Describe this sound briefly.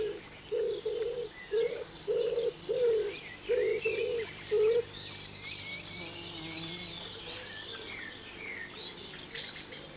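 Countryside birdsong.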